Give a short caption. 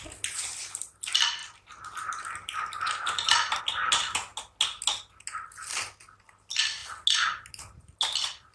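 Plastic snack bag crinkling in short, irregular bursts as it is handled and shaken out over a small plate.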